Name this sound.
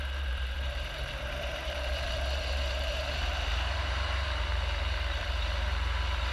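paramotor engine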